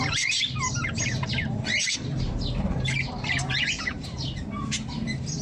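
Cockatiels chirping and squawking: many short, high calls in quick succession, with a louder burst about one and a half seconds in.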